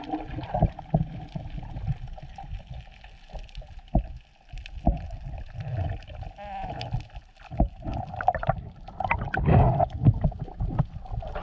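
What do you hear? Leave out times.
Underwater camera sound on a spearfishing dive: muffled water and bubble gurgling in irregular bursts.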